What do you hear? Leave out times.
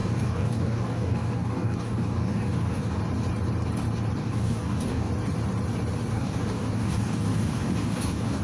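Cabin noise of a PAZ 4234-04 city bus under way: its YaMZ-53423 diesel engine gives a steady low drone, with road noise over it.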